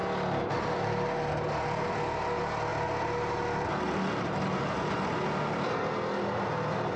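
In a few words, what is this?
reciprocating saw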